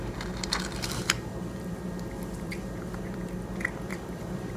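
A Maine Coon–Norwegian Forest Cat mix crunching dry kibble: a quick cluster of sharp crunches about a second in, then a few scattered ones.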